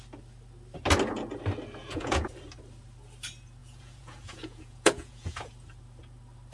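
Chest fridge being shoved and shifted into place on a wooden base: a burst of scraping and knocks about a second in, then three single knocks later on. A low steady hum runs underneath.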